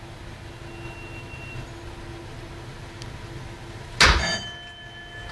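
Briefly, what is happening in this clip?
Low steady hum in a tram cab.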